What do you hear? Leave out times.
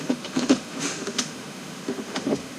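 A small screwdriver and hands working on a plastic RC transmitter case: irregular clicks, taps and light scrapes, in two busier stretches.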